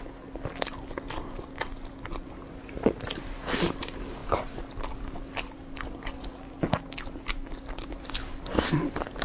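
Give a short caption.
Close-miked biting and chewing of a soft seaweed-wrapped roll, with frequent wet mouth clicks and smacks throughout. A faint steady low hum lies underneath.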